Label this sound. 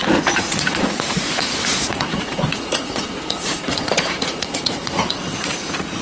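rat claws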